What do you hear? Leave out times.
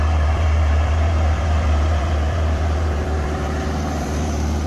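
Massey Ferguson 385 tractor's diesel engine running steadily under heavy load as it drags a disc plough through the soil, a deep, even drone.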